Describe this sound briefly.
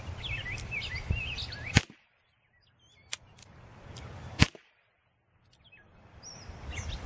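Rossi Model 13 .22 revolver firing Aguila primer-only rounds, which have no powder.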